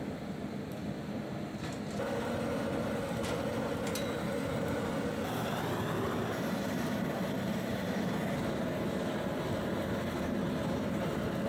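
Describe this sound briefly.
Steady rushing noise of a busy restaurant kitchen at work. Its tone shifts abruptly several times.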